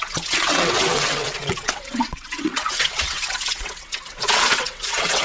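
Shallow muddy water sloshing and splashing as hands and a metal bucket churn it in a small stone-lined well. The splashing swells twice: about half a second in and again near the end.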